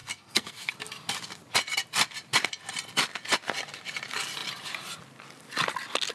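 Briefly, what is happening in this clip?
Folding shovel digging into soft soil: repeated sharp chops of the metal blade into the ground, with scraping and brief metallic clinks.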